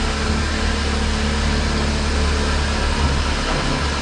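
2000 Toyota Corolla's four-cylinder engine running with a steady low hum as the lifted car is driven through a turn on oversized tyres, with no tyre rub heard.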